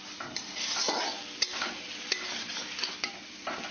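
Fried potatoes being stirred in a pan of sizzling oil and spice paste, the spatula scraping through with repeated strokes, and a couple of sharp knocks against the pan about one and two seconds in.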